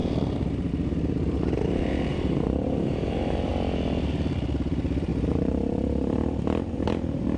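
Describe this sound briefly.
Yamaha Raptor 700R sport quad's single-cylinder engine riding a dirt trail, revving up and down under throttle with several sharp revs.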